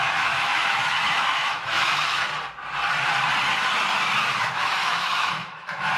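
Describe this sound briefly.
The small electric drive motors and plastic gearbox of a toy pickup truck converted to radio control and run on a 2S LiPo, whirring in repeated bursts with short breaks as the throttle is pulsed. Its light tyres scrabble for grip on a hard floor.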